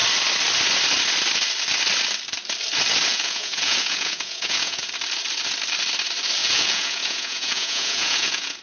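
Plastic airsoft BBs pouring in a stream from their container into a plastic soda bottle: a continuous dense rattle of many small pellets, easing briefly twice.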